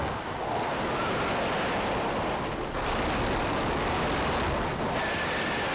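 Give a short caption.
Wind rushing over a camera microphone on a paraglider in flight, loud and steady.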